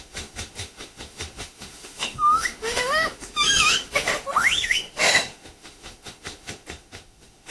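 Rose-ringed parakeet clicking and tapping on a steel wire cage as it climbs, with a run of loud whistled calls that glide up and down and harsh squawks from about two and a half to five and a half seconds in.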